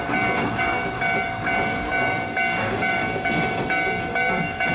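Railway level-crossing warning bell ringing in a steady repeating pattern, a little over two strikes a second, over the running noise of a passing train.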